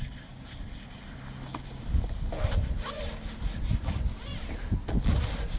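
Abrasive pad rubbed by hand over the painted metal frame of a security door in back-and-forth strokes, scuffing the gloss off ahead of repainting. Wind rumbles on the microphone from about two seconds in.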